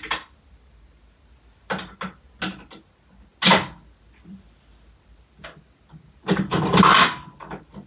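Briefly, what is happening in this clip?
Plastic Lego bricks clicking and rattling as hands handle the brick-built candy machine and pull pieces off to open it up. It comes in several bursts of clattering with short pauses.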